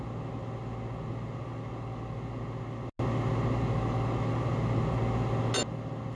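Steady low machine hum of a machine shop with an idle CNC lathe, a constant drone with fan-like noise over it. It drops out for an instant about three seconds in and comes back louder, and a short sharp sound is heard near the end.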